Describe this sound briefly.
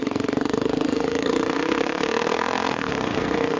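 Honda XR600R single-cylinder four-stroke dual-sport motorcycle engine running while riding along a trail, its revs rising and falling with the throttle.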